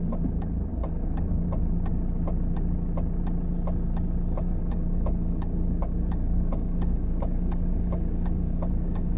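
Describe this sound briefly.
Car engine idling with a steady hum, heard from inside the car, with a regular light ticking.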